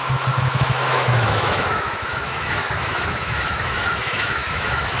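TGV Duplex high-speed train passing at speed. A low hum from the leading power car cuts off about a second in, then the double-deck coaches rush past with a rhythmic beat of wheels going by.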